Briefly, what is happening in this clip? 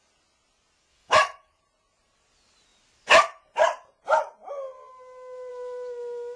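Border collie giving five short barks, the last three close together.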